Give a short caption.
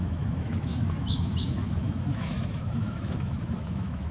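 Outdoor ambience.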